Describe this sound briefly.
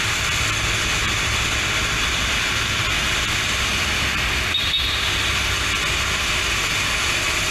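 Honda CB motorcycle running steadily at cruising speed, engine hum mixed with wind and road noise, echoing inside a road tunnel.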